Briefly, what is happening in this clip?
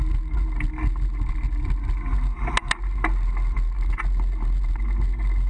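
Steady wind and riding rumble on a GoPro's microphone during a mountain-bike ride.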